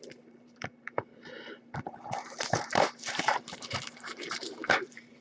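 Plastic shrink wrap being crinkled and torn off a cardboard trading-card box. There are scattered sharp crackles and taps as the box is handled, busiest in the second half.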